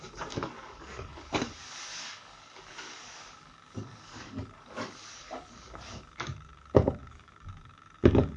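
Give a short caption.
Unboxing handling noise: a cardboard box and its cardboard insert rustling and scraping, with irregular knocks and clicks as a plastic irrigation controller, its wires, a plastic valve and accessories are lifted out and set down on a cutting mat.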